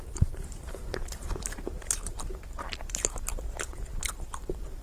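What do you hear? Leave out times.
Close-miked eating of soft cream cake: irregular wet mouth clicks and smacks while chewing, with a metal spoon scooping against a clear plastic container. A low steady hum runs underneath.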